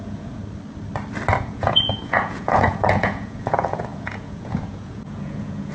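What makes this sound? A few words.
skimmer and plate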